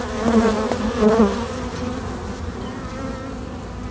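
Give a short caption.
Honeybees buzzing over an open hive.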